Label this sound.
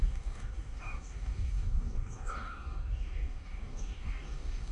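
bird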